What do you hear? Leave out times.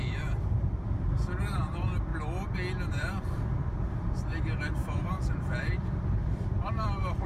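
Steady road and engine noise of a car driving on a motorway, heard from inside the cabin.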